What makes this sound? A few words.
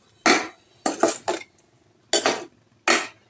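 spoon stirring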